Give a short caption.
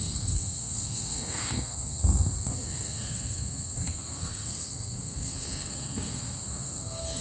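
Steady high-pitched chorus of chirring insects.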